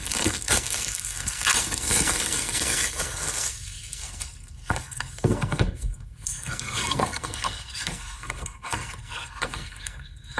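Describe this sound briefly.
Packaging crinkling and rustling as a diary is taken out of its opened wrapping, with scattered sharp clicks and taps from handling. The sounds come and go in spells, with short quieter gaps between them.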